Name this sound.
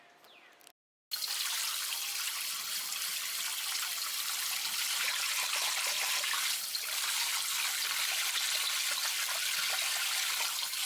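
water tap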